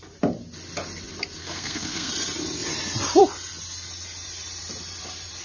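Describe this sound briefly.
Aerosol can of internal frame coating spraying through a long extension tube into a car's quarter panel.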